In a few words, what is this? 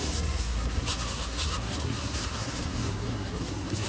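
rumble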